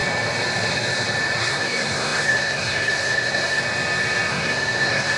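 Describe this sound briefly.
F-4 Phantom's J79 turbojet engines running on the ground, giving a steady high whine.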